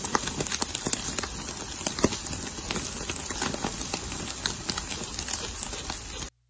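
Chicken kebab skewers grilling over charcoal in a mangal: a steady sizzling hiss with irregular crackling pops from the embers. The sound cuts off suddenly near the end.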